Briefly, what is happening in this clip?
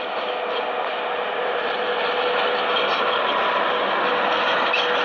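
A PKP Class ET22 electric locomotive running light passes close by.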